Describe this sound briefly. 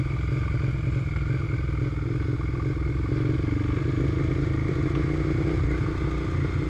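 A 2002 Suzuki SV650's V-twin engine runs steadily as the bike is ridden, its note rising slightly a couple of times.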